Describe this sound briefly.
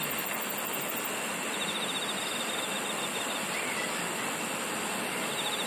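Field insects singing in chorus: steady high-pitched drones.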